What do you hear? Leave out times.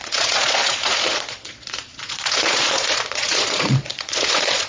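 Small plastic zip-lock bags of round diamond-painting drills being handled, crinkling and rustling irregularly with brief pauses.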